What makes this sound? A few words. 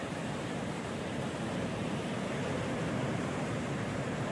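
ocean surf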